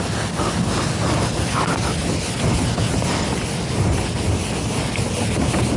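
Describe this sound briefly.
Chalk being wiped off a chalkboard with a blackboard eraser: faint rubbing in repeated strokes.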